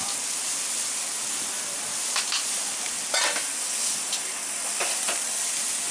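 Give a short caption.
Marinated chicken pieces sizzling steadily on a hot ridged grill.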